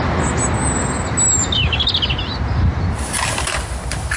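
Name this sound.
match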